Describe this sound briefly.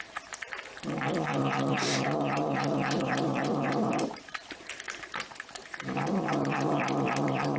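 A domestic cat growling while it eats.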